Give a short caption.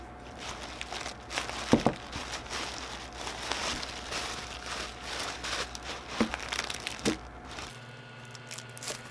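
Tissue paper crinkling and rustling as hands dig through it, with scattered light clicks and knocks from plastic slime jars being moved and lifted out.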